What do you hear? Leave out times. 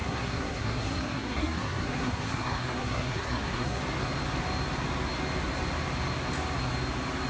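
Metra F40PH diesel-electric locomotive idling at a platform: a steady engine drone with a faint whine over it, echoing in the train shed.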